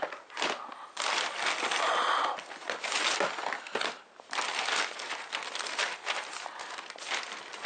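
Thin plastic carrier bag crinkling and rustling in irregular bursts as hands rummage inside it, with brief lulls.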